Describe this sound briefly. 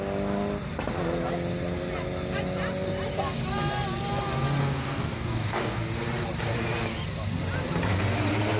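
Rally car engines accelerating hard up through the gears. The pitch climbs and drops back at each upshift.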